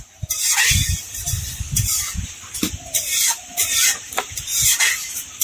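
Small kitchen knife cutting green chillies by hand over a wooden cutting board: a series of crisp, irregular cuts and taps, roughly one a second.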